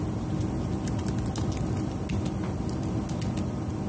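Computer keyboard being typed on: a quick, irregular run of faint key clicks as a short terminal command is entered.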